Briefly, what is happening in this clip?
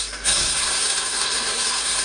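STAHLWERK MIG 135 M IGBT inverter welder laying a gas-shielded MIG bead with 0.8 mm wire under an argon mix gas.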